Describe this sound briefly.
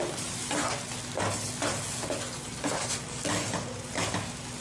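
A spoon scrapes and taps in a frying pan in irregular strokes as thick mango semolina halwa is stirred.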